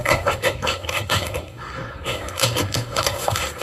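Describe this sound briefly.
A kitchen knife cutting up a whole raw chicken on a wooden cutting board.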